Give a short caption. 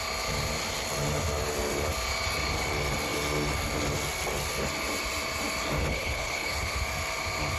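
Cordless battery-powered pressure washer running steadily: its pump motor whines over the hiss of the water jet blasting grass off the underside of a mower's metal cutting deck.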